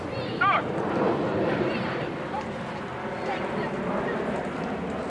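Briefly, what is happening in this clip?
People's voices calling out over a steady hiss.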